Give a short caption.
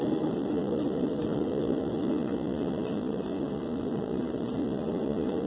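Steady low whir of an electric fan running in the room.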